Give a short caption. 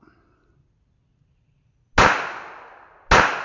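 .22 semi-automatic pistol firing single shots. Two shots come first.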